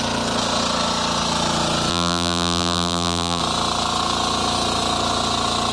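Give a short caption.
Small engine of a Shrachi power weeder running steadily while its rotary tines work the soil between crop rows.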